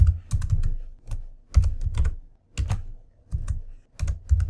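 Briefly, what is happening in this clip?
Typing on a computer keyboard in irregular short bursts with brief pauses between them; each keystroke is a sharp click with a dull low thud.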